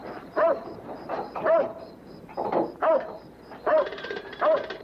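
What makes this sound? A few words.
dog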